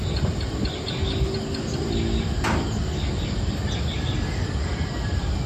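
Evening outdoor ambience: short high chirps of insects and birds repeating over a steady low rumble, with a single sharp click about two and a half seconds in.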